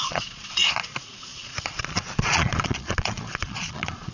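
Irregular knocks, taps and rubbing from a handheld camera being moved around inside a car cabin, with the loudest cluster of knocks past the middle.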